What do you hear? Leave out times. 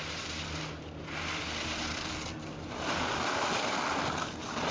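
Ski edges scraping on snow as a giant slalom racer carves turn after turn through the gates.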